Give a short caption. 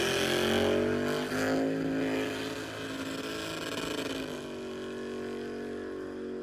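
Supercharged pickup truck engine held at high revs in a burnout.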